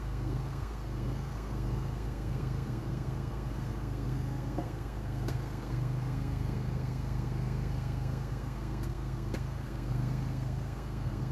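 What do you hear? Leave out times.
Engine of a homemade mini excavator running steadily, driving the hydraulic pump while the boom and arm are raised and extended.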